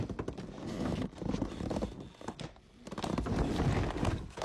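A loud, chaotic scuffle and clatter on a hard wooden floor, with many knocks and thumps. It rises to its loudest about three seconds in. A phone is being jostled and dropped in a sudden commotion.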